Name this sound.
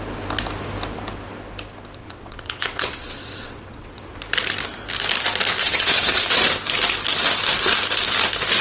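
plastic bag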